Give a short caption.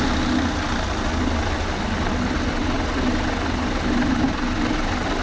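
Cessna 140A's air-cooled flat-four piston engine and propeller running steadily with a loud, even drone.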